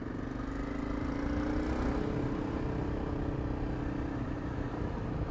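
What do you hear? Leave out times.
Motorcycle engine running while riding.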